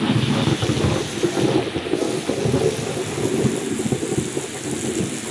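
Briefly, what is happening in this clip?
Thunderstorm: heavy rain pouring onto a flooded road, under a loud low rumble of thunder that starts suddenly and rolls on, swelling and fading in waves.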